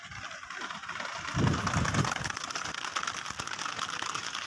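Several motorcycle engines running as a pack of bikes rides close behind a horse-drawn racing cart, over a dense rushing noise that grows louder after about a second.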